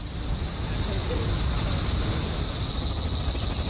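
Insects chirring steadily in a high, finely pulsing band, fading in over the first second, with a faint low rumble of outdoor background underneath.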